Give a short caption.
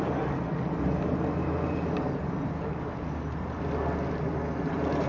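Several people talking at once, indistinct, over a steady low drone.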